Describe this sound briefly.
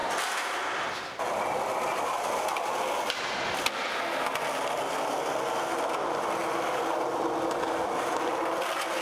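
Skateboard wheels rolling steadily over smooth concrete, with a few brief clacks of the board.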